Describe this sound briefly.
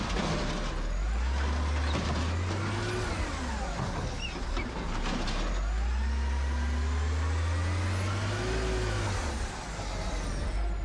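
Autocar automated side-loader garbage truck working its route: the diesel engine revs up and falls back again and again as the hydraulic arm grabs, lifts and tips carts, with rising and falling hydraulic whine over it and air-brake hisses between stops.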